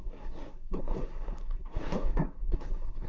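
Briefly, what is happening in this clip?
Hand roller pushed back and forth over foil-faced butyl sound-deadening mat on a ribbed steel van floor, pressing it down.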